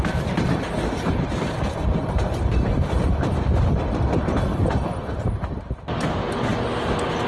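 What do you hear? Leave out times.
Narrow-gauge passenger train running, with a steady rumble and rapid clicking and clacking of wheels on the rails.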